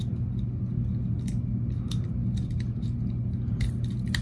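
Small bit screwdriver turning a screw into a slip-joint pocketknife's handle: a few faint metal ticks and clicks over a steady low hum.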